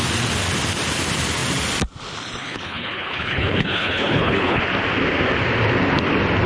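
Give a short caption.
Waterfall pouring steadily into a rock pool.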